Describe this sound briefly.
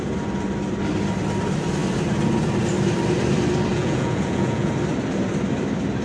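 KAI CC 206 diesel-electric locomotive running light on a shunting move. It passes close by.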